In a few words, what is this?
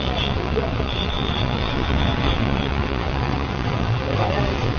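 armoured vehicle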